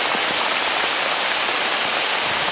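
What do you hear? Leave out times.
Heavy rain pouring down steadily.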